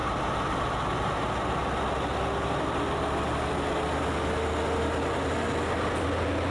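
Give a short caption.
Class 43 power car of an InterCity 125 HST, its MTU diesel engine running loud and steady under power as the train moves past along the platform.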